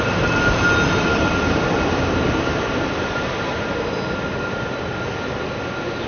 Bus Tunnel - Bus Tunnel #1
Running underneath downtown Seattle is a commuter bus tunnel, allowing Metro to bypass downtown traffic. The 1.3 mile $455 million tunnel is finished entirely in expensive Italian marble, thanks to a cozy arrangement between the contractors and city managers. It presents a reverberant sound portrait of mass transit at work.
Major elements:
* Electric busses coming and going (some switching to diesel on the way out)
* Commuters transferring on and off and between busses
* Elevator (with bell) to street level
* Loose manhole cover that everybody seems to step on